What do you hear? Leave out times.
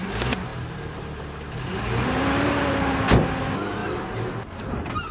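Car engines being started and running, broken by several cuts.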